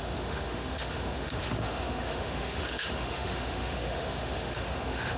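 Clear plastic bag crinkling and ticking against the phone's microphone in a few short, faint crackles, with a small cluster near the end, over a steady low hum.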